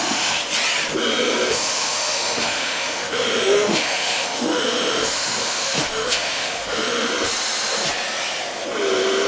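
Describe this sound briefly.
Dyson vacuum cleaner running, its hose nozzle drawn over a long-haired cat's fur.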